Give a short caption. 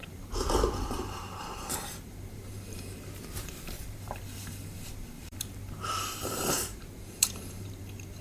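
Close-up eating sounds: chewing and crunching food, with short clicks of a spoon against steel bowls.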